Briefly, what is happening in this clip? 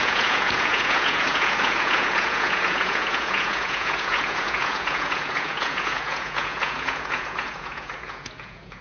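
Audience applauding steadily.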